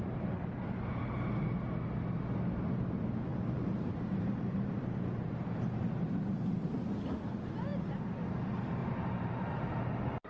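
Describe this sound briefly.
Loud, steady din inside a large echoing hall: crowd chatter mixed with the rumble of a steel roller coaster train running on its track.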